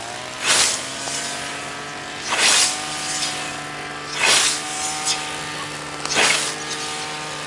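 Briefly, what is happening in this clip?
A whetstone swiped along a scythe blade.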